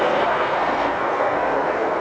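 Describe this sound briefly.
BM-27 Uragan multiple rocket launcher firing 220 mm rockets.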